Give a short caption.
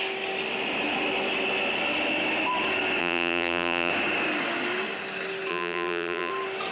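Heavy truck recovery: a diesel engine running under load with a high turbo whistle.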